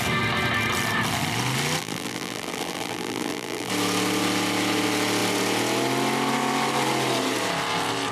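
Drag-prepped Mazda coupe's engine revs up hard about one and a half seconds in and holds high, steady revs through a burnout, then drops back near the end.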